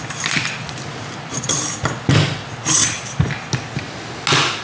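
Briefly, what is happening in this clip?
Handling noise from a wiring harness being pulled back out through a motorcycle handlebar: small clicks and rustles of wires and pin terminals, with a few sharp knocks against the bar.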